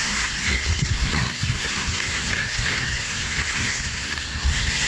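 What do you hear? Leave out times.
Small cordless electric grass trimmer running and cutting grass, its motor pitch rising and falling again and again as the head is swept into the grass and out.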